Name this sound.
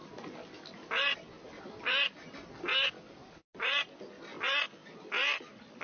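bird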